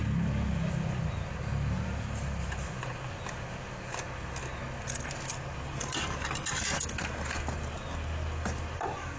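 Light clicks and clinks of handling a refrigerator's inverter control board in its plastic housing and the loose parts around it, bunched about five and a half to seven seconds in, with one sharp click near the end, over a low steady rumble.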